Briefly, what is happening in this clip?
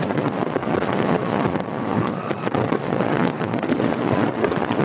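Large fireworks display going off in a dense barrage: rapid overlapping bangs and crackling with no break.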